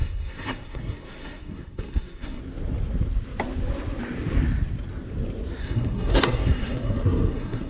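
Mountain bike ridden fast over sandy dirt jumps: wind buffeting the microphone with a low rumble, tyres rolling on loose dirt, and the bike rattling, with several sharp knocks, the loudest about six and a half seconds in.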